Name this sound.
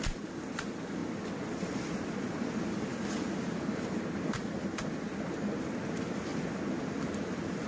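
hand tool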